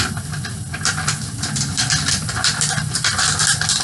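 A sheet of paper handled and folded by hand, faint irregular rustling and small crackles as it is bent and creased.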